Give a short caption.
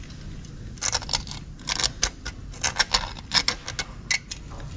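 A small flat steel scraper scraping round the O-ring groove at the bottom of a Farmall F14 engine block's cylinder bore, clearing out old O-ring rubber and dirt.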